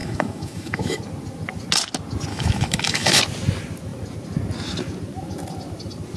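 Rocks clicking and knocking against each other while being handled over gravel, with a sharp knock about one and a half seconds in and a short clatter about a second later, then light rustling.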